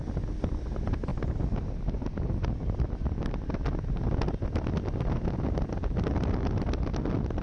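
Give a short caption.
Loud wind buffeting the microphone: a constant low rumble with crackling, as when filming from a moving vehicle.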